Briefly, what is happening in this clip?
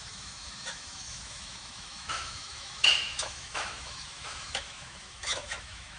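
A metal spoon and ladle clink and scrape against a small bowl and an aluminium pot as beef is stirred in the pot, in sharp irregular taps over a steady sizzle of the food frying.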